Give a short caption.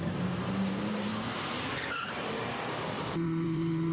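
Rally cars driven hard one after another, each engine revving up and dropping back through gear changes, with tyres squealing in the corners.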